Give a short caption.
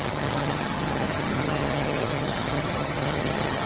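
Twin-engine Airbus jet airliner at takeoff power.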